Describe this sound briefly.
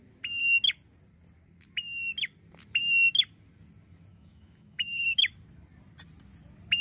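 Red-headed tailorbird (prenjak kepala merah) calling loudly and repeatedly.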